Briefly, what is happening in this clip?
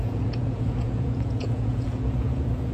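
A person chewing a mouthful of loaded cheeseburger, with faint wet mouth clicks, over the steady low hum of an air fryer running.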